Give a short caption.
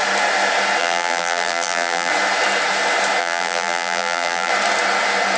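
Oil sizzling steadily in a frying pan as parsley omelette patties fry, with scattered light crackles and a faint steady hum underneath.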